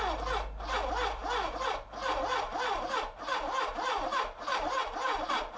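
Electric starter cranking a 1980 Suzuki GSX1100E's 16-valve inline four-cylinder engine, turning it over in a steady pulsing rhythm. This is a spark test on an ignition fault, and no spark reaches cylinder 1.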